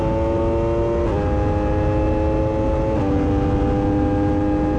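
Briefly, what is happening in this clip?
Yamaha YZF-R1M's crossplane inline-four, fitted with an Akrapovic exhaust, at full throttle during a top-speed run.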